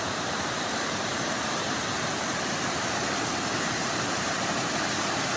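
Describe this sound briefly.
Water rushing steadily over shallow rock cascades at a waterfall, a constant splashing hiss.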